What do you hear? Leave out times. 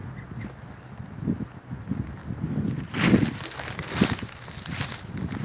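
Footsteps through dry, matted grass and dead stalks.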